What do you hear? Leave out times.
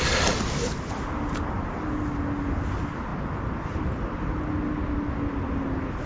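A thin, wavering wail that comes and goes in long drawn-out stretches over a steady low rumble, presented as the lament of an unseen woman.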